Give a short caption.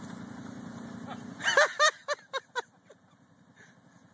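Off-road vehicle engine idling with a steady low throb.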